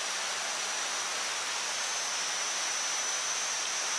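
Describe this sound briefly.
Steady sizzling hiss of pork, meat and an egg frying on a hot stone over a fire, with a steady high-pitched whine over it and a few sharp clicks.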